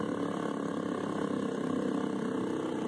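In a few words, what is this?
outboard motor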